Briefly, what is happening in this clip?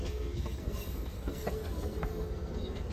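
Train running along the rails, with a steady low rumble and scattered sharp clicks of wheels over the rail joints.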